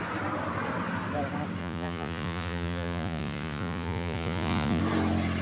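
A road vehicle's engine passing, its steady hum growing louder to a peak about four and a half seconds in and then fading.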